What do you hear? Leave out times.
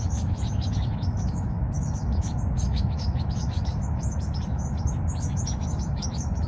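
Many small birds chirping together in a dense, continuous chorus.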